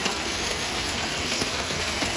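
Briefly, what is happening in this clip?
Heavy rain falling steadily, with many individual drops heard striking close by.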